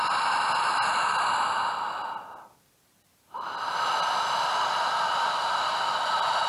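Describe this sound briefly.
Ujjayi (ocean) breathing through the mouth with the throat slightly constricted.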